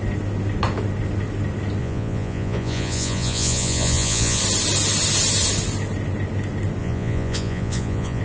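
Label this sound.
steam wand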